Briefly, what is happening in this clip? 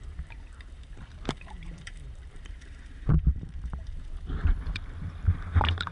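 Underwater noise picked up by a submerged camera.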